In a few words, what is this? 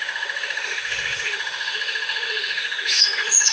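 nightingale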